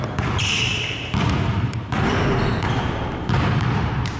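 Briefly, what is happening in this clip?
Basketballs bouncing on a gym floor.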